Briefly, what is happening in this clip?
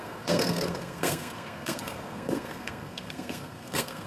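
Parts and hardware being handled while the lights are fitted to the brace: scattered knocks, clicks and scrapes.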